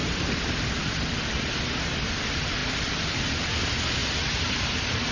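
Steady rushing road and wind noise of a moving car, even throughout, with no distinct engine note or other event standing out.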